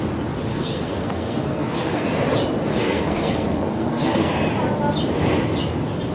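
Small birds chirping repeatedly in short notes, with bursts of soft rustling noise.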